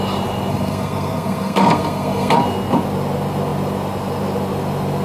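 Steady hum of a hot air rework station's blower, with two sharp clacks of tools set down on the workbench, a little over one and two seconds in, and a lighter one just after.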